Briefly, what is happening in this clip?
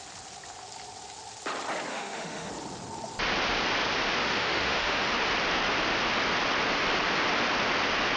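Steady rain falling, with a few faint ticks and two brief low rumbles.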